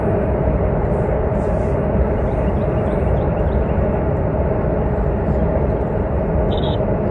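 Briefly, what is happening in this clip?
Distant double-stack intermodal freight train rolling across a high railroad bridge: a steady rumble of wheels and cars.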